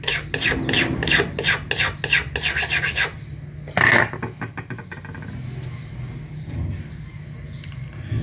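A dull flat KF file rasped in short, quick strokes along the inner cutting edge of a pair of nippers, a light finishing pass on the inner bevel, for about three seconds. About four seconds in there is one loud, sharp clink.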